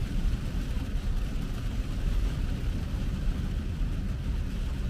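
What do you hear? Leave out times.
Car driving on a rain-soaked road, heard from inside the cabin: a steady low rumble of engine and tyres with a fainter hiss over it.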